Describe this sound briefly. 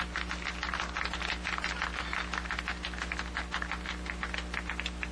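Scattered applause from a small crowd.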